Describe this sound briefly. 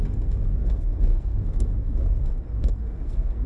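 Car being driven, heard from inside the cabin: a steady low rumble of engine and tyres, with scattered light clicks.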